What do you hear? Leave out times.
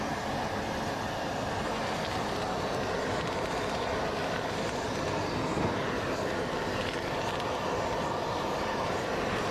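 Strong gas flame running steadily under spicy chicken feet cooking over direct fire, with sizzling and crackling pops from the food.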